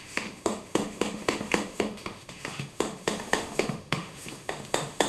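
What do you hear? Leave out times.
Spoon stirring thick gram-flour (besan) dhokla batter in a stainless steel bowl.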